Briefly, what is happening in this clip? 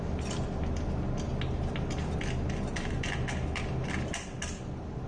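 Irregular small metallic clicks and scrapes as a laptop hard disk's metal parts are handled and worked with a small screwdriver during disassembly.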